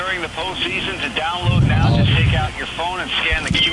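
Indistinct voices talking, with no words clear enough to make out.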